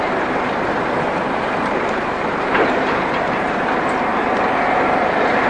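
Steady dockside background noise with a single knock about two and a half seconds in, and a faint steady hum of distant machinery in the second half.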